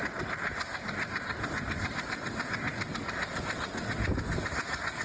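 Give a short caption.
Twin ALCO diesel-electric locomotives running with a deep, steady rumble.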